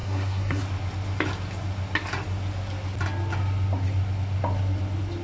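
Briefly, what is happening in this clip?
Wooden spatula stirring chicken pieces in sizzling tomato sauce in a stainless steel pan, with scattered knocks and scrapes of the spatula against the pan. A steady low hum runs underneath.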